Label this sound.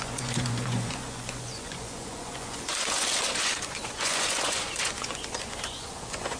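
plastic film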